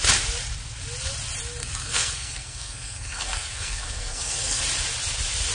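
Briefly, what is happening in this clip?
Ripe rice stalks being cut by hand with a sickle: four sharp, brief cuts spread through.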